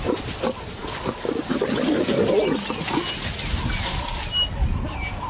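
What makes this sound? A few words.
lion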